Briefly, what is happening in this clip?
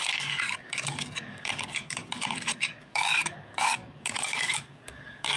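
Irregular clicks, taps and wet scrapes as spinach paste is scraped by hand out of a mixer-grinder jar into a steel bowl of flour.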